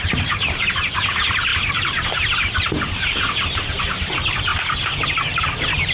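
A crowded flock of several hundred young meat chickens cheeping continuously, a dense chorus of short high calls, with a couple of brief knocks in between.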